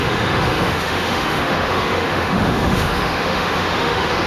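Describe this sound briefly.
Steady road noise heard from inside a car cruising on a highway: tyre and engine drone.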